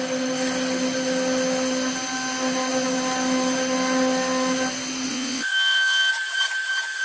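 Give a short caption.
CNC router spindle turning a 30 degree V-bit at 10,000 RPM while engraving expanded PVC.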